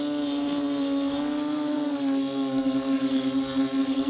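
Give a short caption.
Brushless motors and propellers of an Armattan Tilt FPV quadcopter whining steadily in flight, heard close up from the craft itself.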